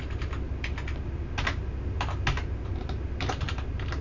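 Typing on a computer keyboard: irregular key clicks, a few a second, over a low steady hum.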